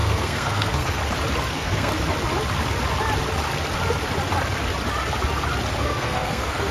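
Steady rush of running water, with faint short chirps scattered over it.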